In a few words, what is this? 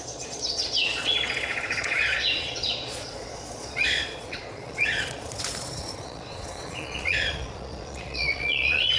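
songbird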